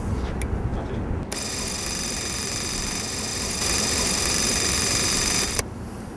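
A Super 8 film mechanism whirring steadily for about four seconds, starting and stopping abruptly and a little louder in its second half. Before it, a low rumble.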